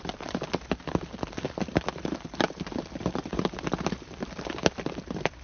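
Sleet falling and pattering in many small, irregular ticks.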